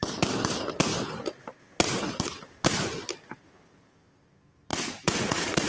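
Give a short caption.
Fireworks display.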